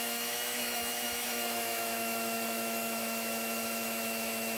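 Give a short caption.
A small electric motor running continuously with a steady whining hum over a hiss.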